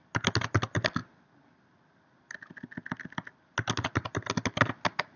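Typing on a computer keyboard, three quick runs of keystrokes with short pauses between them, as a password is entered; a single click comes just before the first run.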